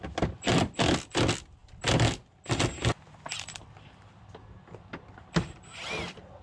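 Cordless impact wrench hammering in a quick series of short trigger bursts as it works on bolts at the front hub and suspension. About seven bursts come close together in the first half, and a couple of shorter ones follow near the end.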